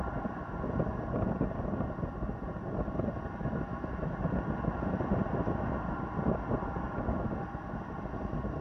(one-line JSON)
{"title": "Galatas, Crete, on handrails of a pedestrian bridge", "date": "2019-05-02 13:40:00", "description": "contact microphones on a handrails of pedestrian bridge. very windy day", "latitude": "35.51", "longitude": "23.96", "altitude": "5", "timezone": "Europe/Athens"}